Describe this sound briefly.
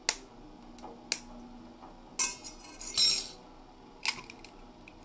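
A hen's egg knocked sharply against the rim of a stainless-steel bowl, with a few lighter taps.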